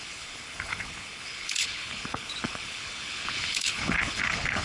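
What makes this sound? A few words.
camera shutter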